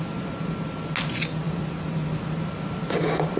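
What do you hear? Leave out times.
Small plastic spoons clicking and scraping against a plastic toy tray while mixing cream and chopped strawberries: a few sharp clicks.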